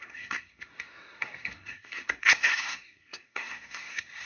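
Soft rustling and scraping of paper and cardboard as items are lifted out of a small kraft cardboard box, with the loudest rustle about halfway through.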